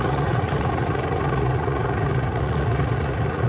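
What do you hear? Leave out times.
Rat-rod hot rod's engine idling steadily as the car rolls past at walking pace.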